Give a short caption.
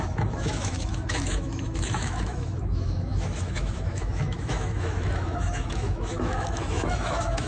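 Packaging being handled: foam inserts and a plastic sheet rustling and scraping against a cardboard box, with a few light knocks.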